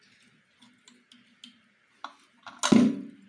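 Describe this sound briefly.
Plastic parts of a toilet cistern's fill valve being handled and fitted: scattered clicks, knocks and scrapes as the float arm is clipped onto the valve head.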